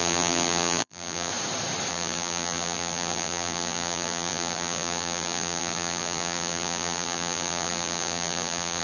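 Waterfall pouring and splashing close by, a steady dense rush of water, broken by a brief gap about half a second in.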